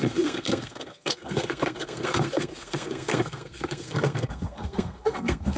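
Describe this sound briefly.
A cardboard shipping box being opened by hand: packing tape torn along the seam, with cardboard and packaging rustling and scraping and irregular sharp knocks as things are handled.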